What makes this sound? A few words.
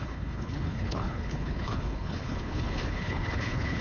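cleaver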